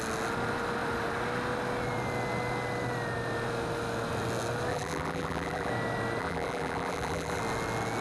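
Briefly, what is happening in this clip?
Electric motor and propeller of a Skywalker 1900 FPV plane running in flight, heard from the onboard camera.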